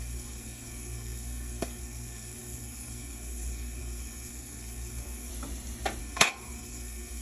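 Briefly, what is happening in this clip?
Scrambled eggs sizzling softly in a frying pan while a coated wire whisk stirs them, over a steady low hum.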